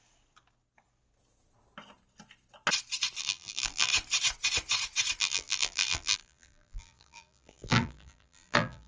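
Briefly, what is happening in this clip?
Ratchet wrench and metal sockets working the bolts of a car's front hub and suspension. First come two loud bursts of clicking.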